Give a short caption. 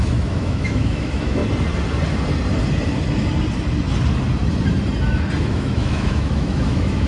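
Intermodal freight train's double-stack container cars rolling past close by: a steady, loud rumble of steel wheels on the rails, with scattered clicks over rail joints and a few brief, faint wheel squeals.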